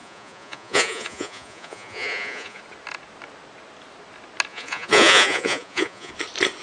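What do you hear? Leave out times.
Bedsheet rustling and scattered small clicks and scratches as a kitten wrestles with a hand on a bed.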